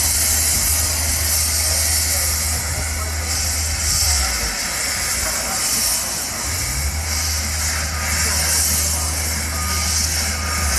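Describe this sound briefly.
Narrow-gauge Hunslet saddle-tank steam locomotive pulling away with its cylinder drain cocks open: a loud, steady hiss of escaping steam that swells and fades in waves.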